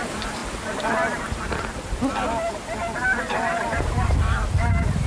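A flock of geese honking: many short, overlapping calls, faint. About four seconds in, wind on the microphone adds a low rumble for over a second.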